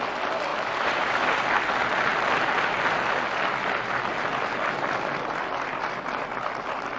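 Audience of many people applauding, a dense steady patter of hand claps that fades a little toward the end.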